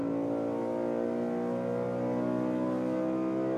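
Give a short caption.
Carbureted Ford NASCAR V8 racing engine making a full-throttle dyno pull under load, revving up from about 5,400 to about 8,500 rpm.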